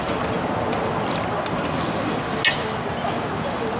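Low steady background noise with one sharp click about two and a half seconds in.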